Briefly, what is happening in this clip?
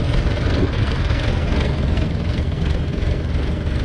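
Diesel engines of a Takeuchi mini excavator and a backhoe loader running together as they lift and set a heavy concrete catch basin.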